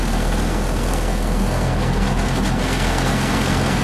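Bus engine drone and road rumble heard from inside a moving bus, a steady low hum with a constant noise over it; the low engine note shifts slightly about two seconds in.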